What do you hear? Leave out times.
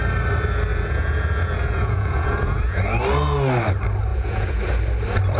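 A DJI Phantom quadcopter's four brushless electric motors and propellers whining, picked up by the onboard camera with wind rumbling on the microphone.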